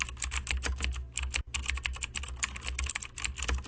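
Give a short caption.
Rapid, continuous typing on a computer keyboard: a dense clatter of key clicks over a steady low hum.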